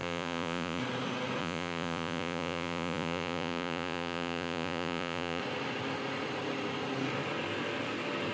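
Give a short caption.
Electric blender motor running at speed with cream in the jug, churning it toward butter.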